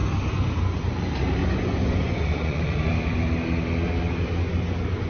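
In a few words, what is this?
traffic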